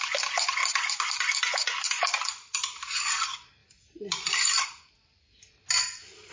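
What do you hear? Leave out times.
Metal spoon beating yogurt in a ceramic bowl.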